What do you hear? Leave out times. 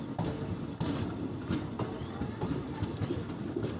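Indian Railways express train running, heard from on board: a steady low rumble of the coaches with the wheels clicking over rail joints.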